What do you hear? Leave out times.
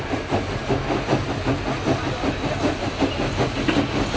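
Steam locomotive running with a freight train: a fast, even clatter over a low rumble.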